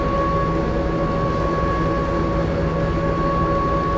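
A steady machine hum: a constant high-pitched tone and a few lower tones over a low drone, unchanging throughout.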